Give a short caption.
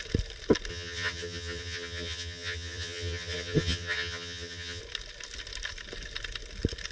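Underwater ambience through a waterproof camera housing on a spearfishing dive: a steady crackling hiss.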